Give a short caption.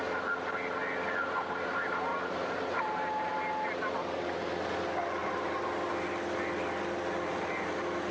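Steady drone of a light single-engine plane's piston engine and propeller, heard from inside the cabin in flight.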